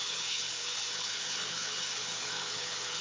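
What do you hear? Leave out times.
Taiga Varyag 500 snowmobile's two-stroke engine running under way.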